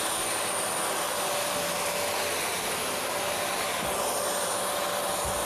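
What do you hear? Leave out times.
Samsung SC4130 1600-watt canister vacuum cleaner running steadily: a rush of air with a thin, high motor whine held at one pitch.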